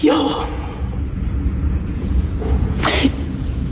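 A few short, breathy vocal sounds from a woman with quiet room tone between them: a brief rising syllable near the start, then a sharp breathy burst about three seconds in.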